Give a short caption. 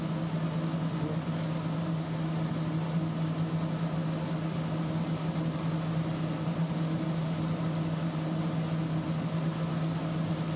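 Steady low hum of kitchen machinery.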